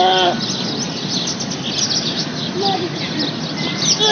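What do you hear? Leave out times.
Many small birds chirping, short quick downward notes overlapping steadily, over a low steady background hum.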